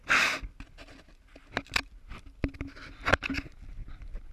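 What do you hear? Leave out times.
Handling noise of an action camera moved about by hand: rubbing, scraping and clicking close to the microphone.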